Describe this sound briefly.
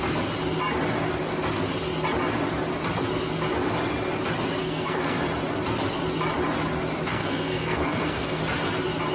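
Automatic wire mesh row welding machine running through its cycle.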